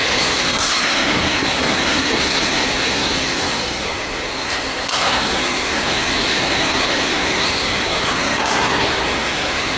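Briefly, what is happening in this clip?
A whip cracking as lashes are laid on.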